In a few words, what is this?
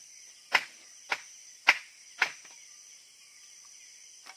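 chopping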